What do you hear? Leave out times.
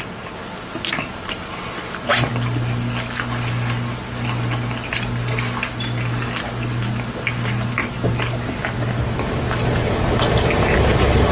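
Close-miked mouth sounds of a man chewing and biting into pepperoni pizza: soft wet clicks and smacks, with a few sharper, louder bites.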